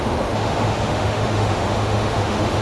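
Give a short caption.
A river flowing over a rocky bed, heard as a steady, even rushing.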